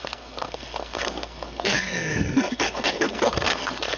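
Handling noise from a phone being jostled and carried: a run of irregular rustles, knocks and clicks, with one loud sudden sound about one and a half seconds in.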